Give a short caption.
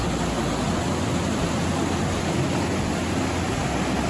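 Water rushing and cascading over rock ledges of a waterfall and the rocky creek below.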